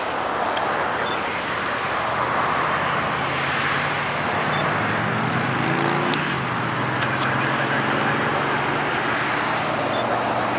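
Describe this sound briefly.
Four jet engines of a Boeing 747 at taxi power as it rolls by: a continuous rushing jet noise that swells and fades in slow waves.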